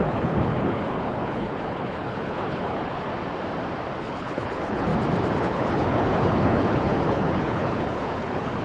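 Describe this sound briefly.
Gentle surf on a sandy beach: small waves breaking and washing up the shore.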